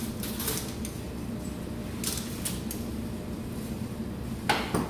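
Stainless-steel laparoscopic instruments clinking and rattling against one another and the perforated steel instrument tray as they are handled and sorted. There are three short clusters of clatter: about half a second in, around two seconds in, and near the end.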